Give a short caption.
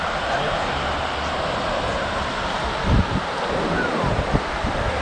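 Small waves washing and breaking in the shallow surf, a steady rushing wash.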